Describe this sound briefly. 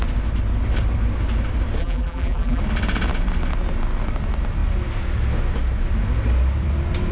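City bus driving along a snowy road: a steady low rumble of engine and tyres, with occasional light clicks and rattles.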